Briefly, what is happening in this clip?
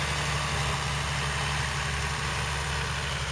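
A 1992 John Deere 3650 tractor's 5.9-litre six-cylinder diesel engine running steadily, not pulling against the soil because the plough is raised.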